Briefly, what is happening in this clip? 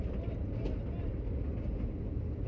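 Kiddie train ride car running along its track: a steady, heavy rumble with scattered clicks and rattles from the car.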